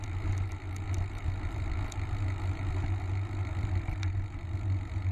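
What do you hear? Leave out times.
Wind buffeting the microphone of a camera on a moving mountain bike: a loud, steady rumble.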